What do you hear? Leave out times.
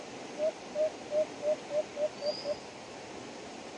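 White-eared brown dove calling.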